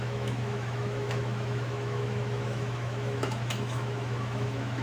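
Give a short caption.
Electric fan running with a steady low hum and airy hiss.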